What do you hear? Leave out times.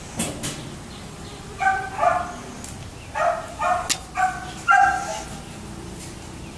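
A dog barking.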